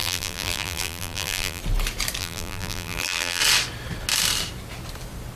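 A small plastic bag of hard-disk screws being handled: light metal clicks of the screws and plastic crinkling, with a louder rustle a little past halfway and a shorter one soon after.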